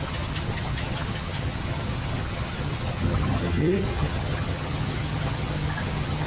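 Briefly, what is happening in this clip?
Steady, high-pitched insect chorus with a fast, even pulse.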